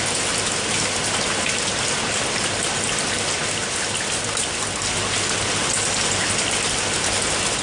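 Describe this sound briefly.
Steady heavy rain, a dense hiss with many individual drops ticking close by; no thunder.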